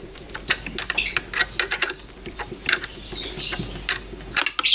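Irregular small metallic clicks and taps from a tool working the new bolts on a Hitachi automatic water pump's housing as they are tightened, over a faint steady hum that stops near the end.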